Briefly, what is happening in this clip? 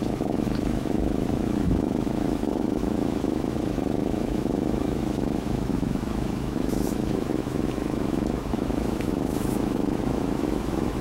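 Young black-and-white kitten purring steadily, close to the microphone.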